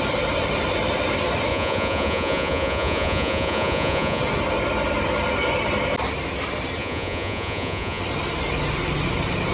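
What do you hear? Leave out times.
Steady hiss of a compressed-air spray gun spraying paint onto an alloy wheel, with a steady machine drone underneath.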